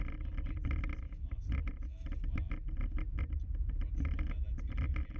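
Steady low road and engine rumble inside a moving car's cabin, with the crinkling and rustling of a plastic bag being handled.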